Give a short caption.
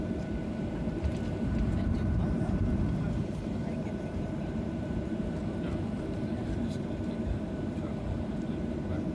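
Cabin noise of a Boeing 737-800 taxiing after landing: its CFM56 engines running at idle with a steady low rumble and a faint steady whine.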